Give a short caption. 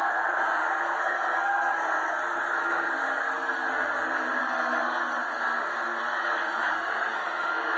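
Drone of the Battle of Britain Memorial Flight's piston-engined aircraft (a Lancaster, a Spitfire and two Hurricanes) passing over.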